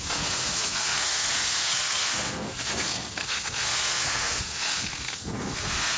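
Wind rushing over the microphone of a skier moving downhill at speed: a loud, steady noise that drops out briefly a few times.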